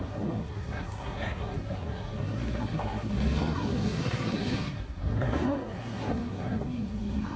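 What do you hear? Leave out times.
Pickup truck engine revving up and down several times while towing a car stuck in beach sand.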